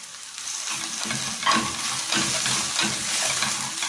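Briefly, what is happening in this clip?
Spatula scraping and stirring powdered spices into onion, ginger and garlic paste frying in mustard oil in a kadai: the spices being fried in the oil.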